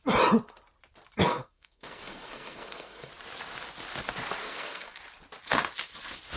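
Two short throat-clearing noises from a person, then packing peanuts rustling as a hand digs into a box, and bubble wrap crinkling in short crackles as a wrapped instrument is lifted out.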